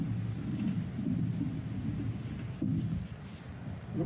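Microphone handling noise: a low, uneven rumble as the mic on its boom stand is moved and adjusted, with a sharper knock about three seconds in.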